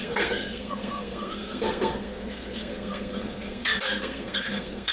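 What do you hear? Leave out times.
Metal utensils clinking and scraping against cooking pots and pans.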